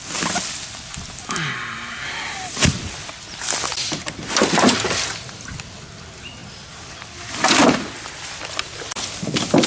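Knocks and thuds of cover being flipped: boards and a sheet of rusty painted scrap lifted and dropped on the ground. There is a sharp knock about three seconds in, a cluster of clunks around four to five seconds, and a heavier thud near eight seconds.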